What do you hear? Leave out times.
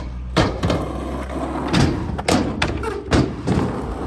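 Skateboard riding: the wheels roll over rough pavement and ramps, broken up again and again by sharp clacks and heavy thuds of the board hitting, popping and landing on the ramps.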